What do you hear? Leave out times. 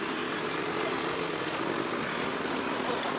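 Small engine of a hydraulic rescue-tool power unit running steadily, pumping the hoses that drive the firefighters' cutting and spreading tools.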